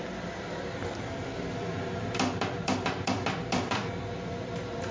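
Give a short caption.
Steady mechanical hum in an M7 railcar restroom.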